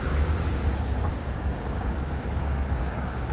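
Steady city street traffic noise with a strong low rumble.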